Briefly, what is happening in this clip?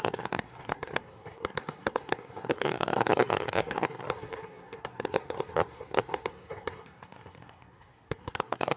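Fireworks display.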